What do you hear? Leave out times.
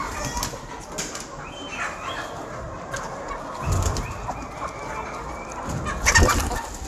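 A flock of Rhode Island Red and black hens clucking, with scattered short bursts of wing flapping and scuffling.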